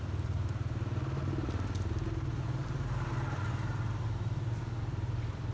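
A small engine running steadily nearby, a low droning hum.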